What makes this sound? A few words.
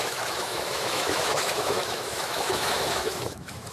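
wind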